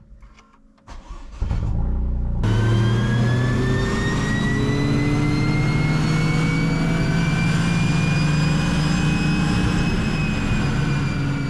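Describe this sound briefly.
A few clicks and knocks.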